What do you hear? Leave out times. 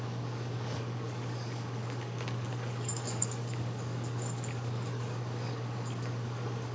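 Steady low hum and hiss of room noise, with faint scuffling and a few small sharp clicks as two kittens wrestle on a person's jeans-covered lap.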